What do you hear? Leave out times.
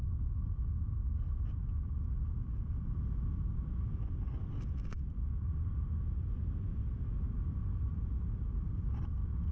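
Airflow buffeting the microphone of a paraglider pilot's harness-mounted camera in flight, a steady loud low rumble.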